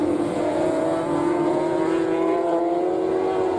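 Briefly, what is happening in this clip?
A pack of 1000 cc inline-four superbikes racing through a corner, several engine notes overlapping and rising and falling in pitch as the riders work the throttle.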